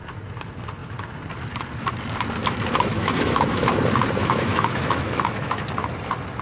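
Horse hooves clip-clopping at an even pace over a low rumble, growing louder to a peak about halfway through and then fading away, as of riders going past.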